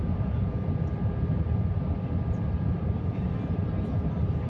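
Cabin noise inside an Airbus A321 descending on approach: a steady low roar of engines and airflow, with faint steady whine tones on top.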